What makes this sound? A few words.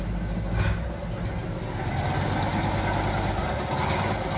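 truck engine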